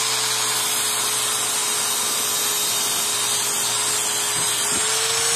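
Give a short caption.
Hand-held electric angle grinder with an abrasive disc running steadily against the flat of a steel cleaver blade: a constant motor whine over the hiss of the disc on the steel.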